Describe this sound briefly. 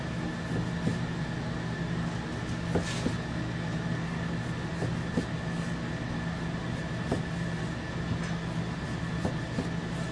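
Restaurant kitchen background: a steady machine hum with a faint high whine, under scattered light clicks and taps.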